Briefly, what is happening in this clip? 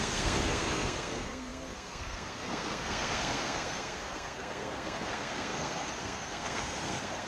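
Small waves breaking and washing up a sandy shore.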